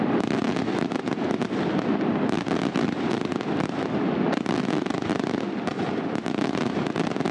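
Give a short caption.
Italian daytime fireworks (diurno): a dense, unbroken barrage of rapid small bangs and crackling, with no pause.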